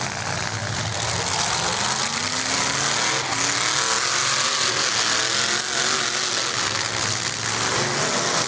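Several demolition derby trucks' engines running and revving together, their pitches rising and falling.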